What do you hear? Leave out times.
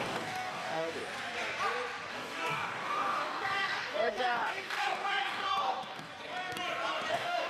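A basketball bouncing on a hardwood gym floor amid indistinct shouting and chatter from players and spectators, in an echoing hall.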